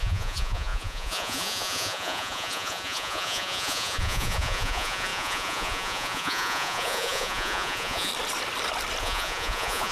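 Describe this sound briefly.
Steady rush of flowing stream water, with a few soft thumps and faint clicks over it.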